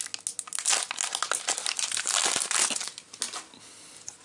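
Foil wrapper of a Pokémon card booster pack being torn open and crinkled: a run of sharp crackles, densest about two and a half seconds in, then dying down to faint rustling.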